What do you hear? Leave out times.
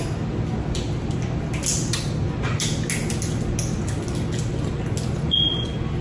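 Crab shells being cracked and picked apart by hand, with scattered sharp clicks and snaps and soft wet eating noises over a steady low hum.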